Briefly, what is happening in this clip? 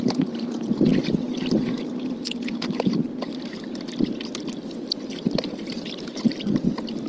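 Gill net being hauled in by hand over the side of a wooden canoe: quiet, scattered small taps and knocks.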